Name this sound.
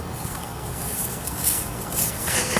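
footsteps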